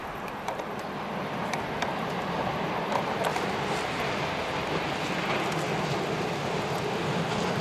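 Romanian CFR electric locomotive hauling passenger coaches on its approach, a steady rumble growing gradually louder as it nears. A few light clicks are heard between about one and a half and three and a half seconds in.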